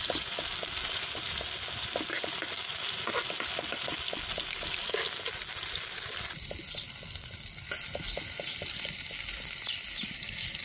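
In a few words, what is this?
frying pan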